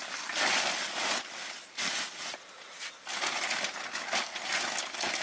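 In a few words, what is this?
rustling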